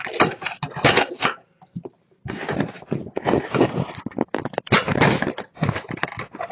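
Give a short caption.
Close handling noise on a webcam's microphone: irregular bursts of rustling, scraping and sharp clicks as the camera and its mount are moved and adjusted.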